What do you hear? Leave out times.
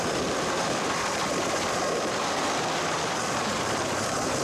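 A trail motorcycle's engine running while it rides a gravel forest track, its pitch rising and falling with the throttle, over a steady rush of wind and road noise.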